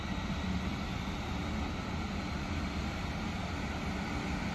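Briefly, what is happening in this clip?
Electric trams running into an underground station: wheel rumble and a low motor whine that grow steadily louder as a tram approaches and pulls in, echoing off the station walls.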